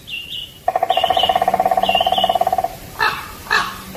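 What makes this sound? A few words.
woodpecker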